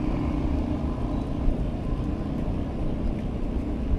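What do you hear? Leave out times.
Road traffic.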